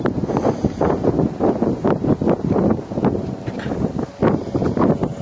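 Wind buffeting the camera microphone on an exposed ridge top: irregular rumbles and crackles with no steady rhythm.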